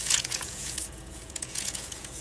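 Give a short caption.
Paper pages and cards of a handmade junk journal rustling and crinkling as they are handled and turned, in several short bursts.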